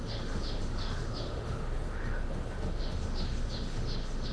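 A bird singing two short phrases, each a quick run of about five high, falling notes, the second phrase starting about three seconds in, over steady low background noise.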